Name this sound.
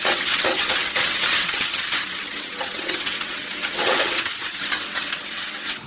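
frying vegetables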